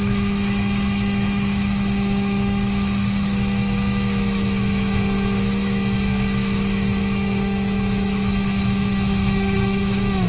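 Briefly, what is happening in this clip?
Skywalker 1900mm RC plane's electric motor and propeller buzzing steadily.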